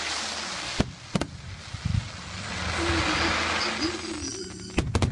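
Fireworks: a steady hiss of fountain fireworks and launching rockets that swells about three seconds in, with sharp bangs about a second in and a quick pair near the end.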